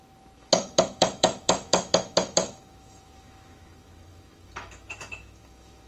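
A metal spoon rapped nine times against the rim of a skillet, about four sharp clinks a second, knocking off the cream of chicken soup, then a few lighter clinks about four and a half seconds in.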